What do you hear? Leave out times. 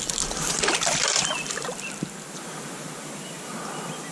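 Outdoor river ambience.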